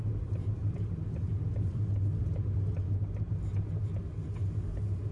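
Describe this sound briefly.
Car running along a road, heard from inside the cabin.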